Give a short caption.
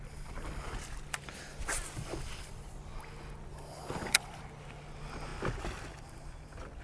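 Boat motor humming steadily under wind and water noise.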